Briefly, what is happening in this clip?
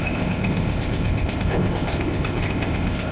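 A steady mechanical hum with a hiss, and a few faint soft ticks of fingers mixing rice in a plate.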